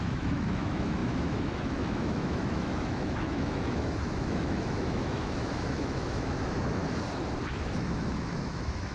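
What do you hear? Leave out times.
Wind rushing over a GoPro microphone as a skier runs straight down a hard-packed piste at up to about 76 km/h. Under it is the hiss and scrape of the skis on the snow. The sound is loud and steady.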